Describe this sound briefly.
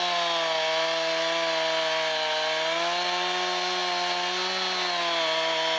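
Two-stroke gas chainsaw in an Alaskan chainsaw mill, ripping lengthwise along a log at full throttle. Its engine pitch wavers up and down as the load in the cut changes.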